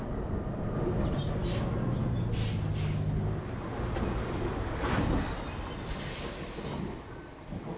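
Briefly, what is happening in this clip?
Rear-loader garbage truck driving, its engine and road noise making a steady low rumble.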